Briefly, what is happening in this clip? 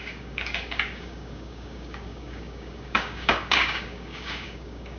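Paper towel crinkling and dabbing as raw catfish fillets are patted dry, with light knocks of the fish against a plastic tray, in several short bursts.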